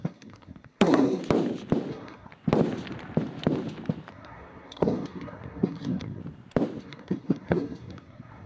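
Rifle shots from many F-Class competition rifles firing along a shooting line, going off irregularly, sometimes two or three close together. Each shot is followed by a short rolling echo.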